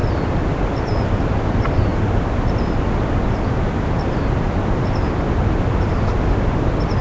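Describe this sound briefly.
Steady hiss and low hum from the owl-box microphone.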